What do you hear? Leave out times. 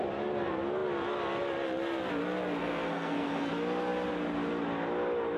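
410 sprint car's V8 engine at racing speed on a dirt oval, its pitch rising and falling over and over as the throttle opens down the straights and lifts for the corners.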